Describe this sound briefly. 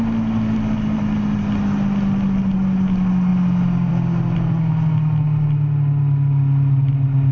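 2005 Kawasaki Ninja ZX-10R's inline-four running hard through a DanMoto racing exhaust, heard onboard with wind rush.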